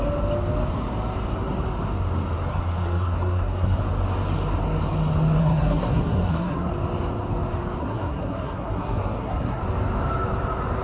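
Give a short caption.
Scania DC9 five-cylinder diesel and ZF Ecomat automatic gearbox of a Scania K230UB bus, heard from inside the passenger saloon.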